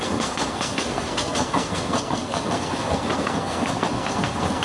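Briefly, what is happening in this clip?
Narrow-gauge railway carriages running along the track: a steady rumble with the clickety-clack of wheels over rail joints.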